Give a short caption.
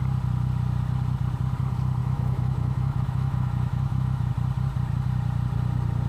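Yamaha FZ-09's inline three-cylinder engine running steadily at low revs, faint and even with no revving.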